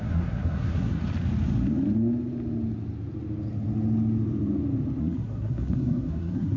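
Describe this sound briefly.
High-horsepower car engines idling and being revved, the engine note swelling up and falling back again and again.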